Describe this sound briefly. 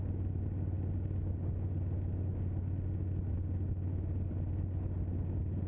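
2012 Victory Vegas 8-Ball's V-twin engine running at a steady cruise on the road: a constant low drone under an even rush of road and wind noise, picked up from a handlebar-mounted camera.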